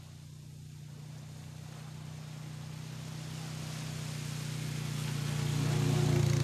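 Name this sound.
ocean waves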